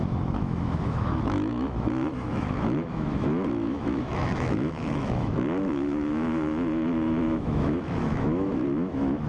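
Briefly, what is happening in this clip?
A motocross bike's engine heard from the rider's helmet while racing, revving up and down over and over as the throttle opens and closes through the corners and straights, with a rush of wind and track noise underneath.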